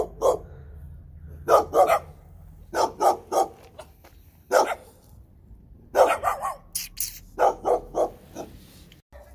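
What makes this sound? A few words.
dog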